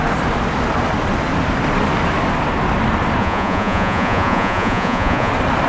Ligovsky Ave, Sankt-Peterburg, Russia - Walking along Ligovksy Avenue
Walking along Ligovksy Avenue in the afternoon with a Zoom H4N Pro, recording traffic, passersby and shops holding horizontally pointing in front of me
Северо-Западный федеральный округ, Россия, November 2019